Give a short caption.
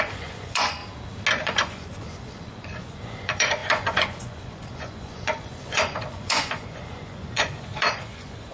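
Ratchet wrench clicking in short, irregular runs while the camshaft bearing cap bolts on the QG18DE cylinder head are being turned down.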